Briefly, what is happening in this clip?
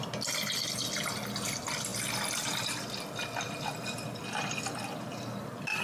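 White wine poured from a glass bottle into a stemless wine glass.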